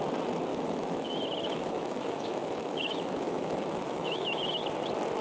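Bald eaglet chicks giving short, high, wavering peeps about four times, the last one a longer trill, as they beg to be fed. Under them runs a steady rushing background noise, the loudest sound throughout.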